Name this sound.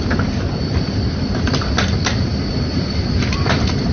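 bamboo strips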